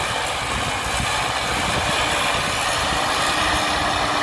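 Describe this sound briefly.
Heavy construction-machinery diesel engine running steadily.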